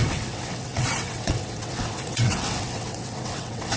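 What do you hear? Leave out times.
Metal ladle stirring chunks of textured soy protein through red curry paste simmering in coconut cream in a metal pan, with a faint sizzle.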